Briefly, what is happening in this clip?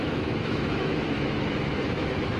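Street traffic noise with vehicle horns honking.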